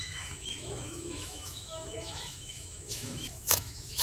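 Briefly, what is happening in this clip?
Hands kneading a soft dough in a bowl.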